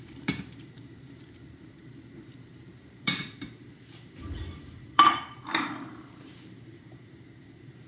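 A stainless steel pot of vegetables at a boil, bubbling steadily, while a wooden spoon and bowl knock sharply against the pot about four times as floured meatballs are pushed in; the loudest knock, a little past the middle, rings briefly.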